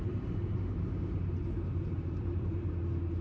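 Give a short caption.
Car driving at highway speed: a steady, loud rumble of road and wind noise with a low hum.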